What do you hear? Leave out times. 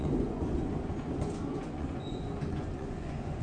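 Stockholm Metro C6 train running on the rails: a steady, loud low rumble of wheels and running gear, with a few clicks over rail joints and several brief high wheel squeals.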